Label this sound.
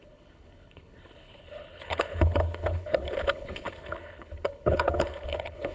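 bicycle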